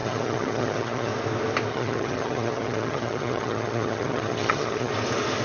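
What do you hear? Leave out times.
Minced pork and shrimp paste frying in a hot earthenware clay pot, a steady sizzling hiss.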